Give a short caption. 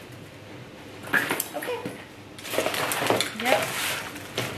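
A gym bag's contents being dumped and pushed around on a tabletop: plastic supplement tubs and other items clattering and knocking, with the rustle of the bag's fabric.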